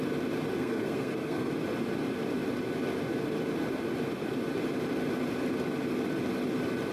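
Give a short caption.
Cabin noise inside a Boeing 737-800 descending toward landing: the steady drone of its CFM56-7B turbofans and airflow, with two steady low hums running through it.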